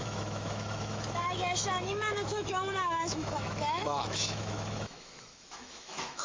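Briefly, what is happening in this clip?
People's voices over a steady low drone that continues throughout.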